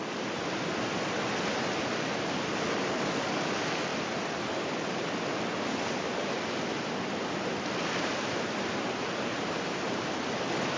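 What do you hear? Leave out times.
A stream in flood, swollen by a winter thaw and heavy rain, rushing and churning as brown whitewater in standing waves.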